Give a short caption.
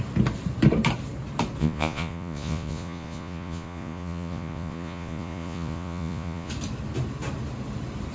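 Stir-frying in a wok over a high gas flame: the burner runs with a steady roar while the fried rice sizzles, and a metal ladle and turner scrape and clank against the wok.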